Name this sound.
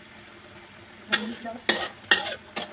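wok stirring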